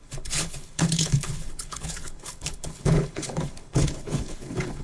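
Irregular clicks, taps and crinkling of things being handled on a table, with a sharp knock about three seconds in.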